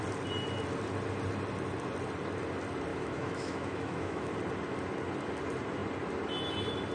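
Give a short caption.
Steady hum and rush of an induction cooktop's cooling fan running under a pan while it heats.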